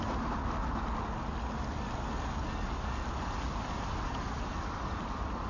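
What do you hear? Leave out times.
Steady outdoor background noise: wind rumbling on the microphone over a low hum, with no distinct events.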